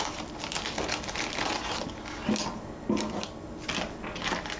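Clear plastic bags crinkling and rustling as small baggies are handled and pushed back into a larger bag, with many light clicks and taps. There are a couple of soft knocks about two and a half seconds in.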